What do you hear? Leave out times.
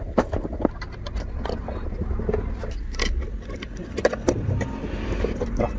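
Fan screws being driven with a hand screwdriver into an all-in-one liquid cooler's radiator: irregular small clicks and rattles of metal screws, screwdriver and plastic fan frames being handled.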